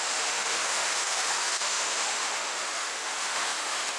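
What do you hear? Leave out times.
Whitewater of a river rapid rushing around a kayak, with occasional splashes from paddle strokes.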